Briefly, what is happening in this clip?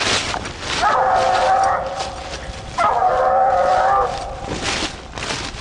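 Treeing Walker coonhound baying at a tree.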